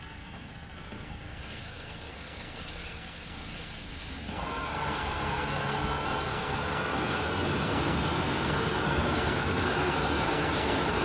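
Automatic gantry car wash running over a foam-covered car, a steady hiss of spray and spinning brushes. About four and a half seconds in it grows louder as a whining motor tone joins it, and the whole sound cuts off suddenly near the end.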